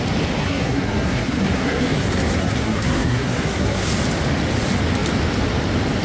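Steady rushing noise of a river and wind on the microphone, with light crackling rustles of leafy willow branches being pulled from about one and a half seconds in.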